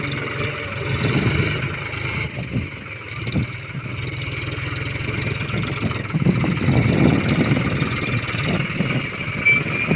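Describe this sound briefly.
John Deere tractor's diesel engine running under load as its front loader works sand.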